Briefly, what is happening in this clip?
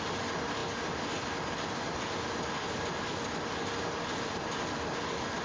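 Many screw-making machines running together on a factory floor: a dense, steady mechanical clatter with a constant hum underneath.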